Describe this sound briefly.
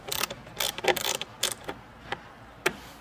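Phillips screwdriver turning small screws out of the plastic back of a car's instrument cluster, where they hold the chime speaker.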